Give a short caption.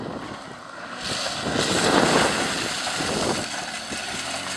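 Nissan Sentra's engine revving up and down as the car drives and slides through a mud pit.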